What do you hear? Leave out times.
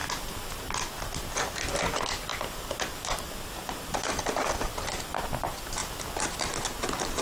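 Hard plastic parts of an Orient HS-400MT headphone ear cup being handled and pried apart: irregular clicks, taps and scrapes, with small rattles of the wires.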